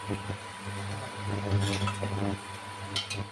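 A metal spoon stirring dal in an aluminium pressure cooker, with sharp clinks against the pot about one and a half seconds in and twice more near the end, over a steady low hum.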